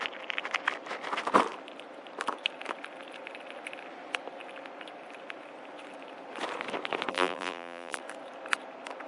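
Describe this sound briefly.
Gray squirrel rummaging through birdseed in a feeder tray and cracking seeds.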